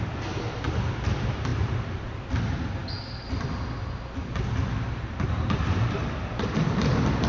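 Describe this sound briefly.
A basketball bouncing and being dribbled on a hardwood gym floor, with repeated sharp bounces, and sneakers giving short high squeaks on the court now and then, all echoing in a large gym.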